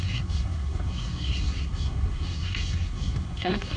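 Felt-tip marker rubbing across paper as small loops are drawn, in soft repeated strokes.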